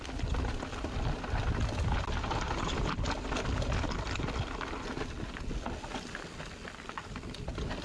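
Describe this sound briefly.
Mountain bike riding fast down a rough dirt trail: wind buffets the microphone in a low rumble, and the tyres, frame and chain rattle and knock over bumps and rocks.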